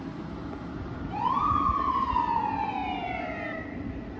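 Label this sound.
fire engine siren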